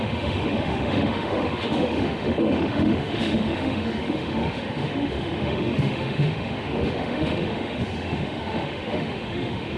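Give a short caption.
Passenger train coach running along the track, heard at its open door: a steady rumble and rattle of the wheels on the rails.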